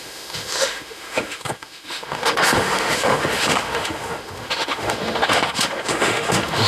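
Knocks and clatter of an inflatable boat being handled and shifted on a car roof rack, with rustling. It starts about two seconds in, with sharp knocks about two and a half seconds in and another near the end.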